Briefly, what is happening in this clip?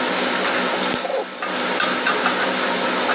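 Steel bars being set down and shifted on a steel plate by hand: a few short metallic clicks and scrapes, scattered through, over a steady background hum.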